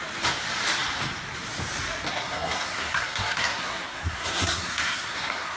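Ice hockey play: skates scraping on the ice and several sharp clacks of sticks and puck, the loudest a little after the middle, over indistinct voices of players and spectators.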